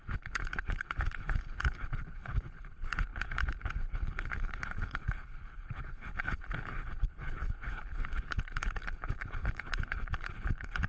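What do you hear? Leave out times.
Handling noise from a GoPro Hero 3 Black strapped to a running puppy: dense, rapid knocking and rubbing as the camera and its cardboard mount jostle against the harness and fur, over a steady low rumble.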